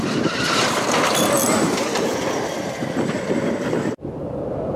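Electric off-road race buggy driving hard over loose dirt: a high electric motor whine over the noise of tyres churning dirt and gravel. About three and a half seconds in it cuts off sharply to quieter steady noise.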